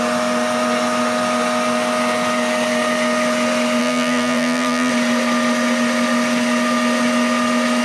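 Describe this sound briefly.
Emsan stand mixer running steadily at one speed, its beater whipping egg yolks to a foam in a stainless steel bowl: a constant motor hum with a steady whine over it.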